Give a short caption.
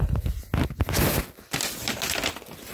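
A paper instruction leaflet rustling and crinkling as it is unfolded and handled.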